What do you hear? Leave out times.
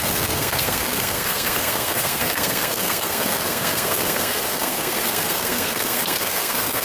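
Steady rain ambience with a few scattered drop ticks, used as the masking track of a subliminal recording.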